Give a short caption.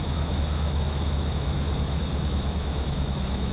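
Steady chorus of crickets, a continuous high trill that doesn't let up, over a faint low hum.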